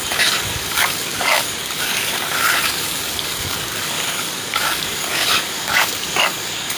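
Steel spoon stirring and scraping semolina as it roasts golden in ghee in a frying pan: a series of short, irregular scraping strokes over a faint steady sizzle of frying.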